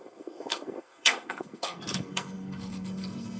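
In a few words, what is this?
hydraulic pump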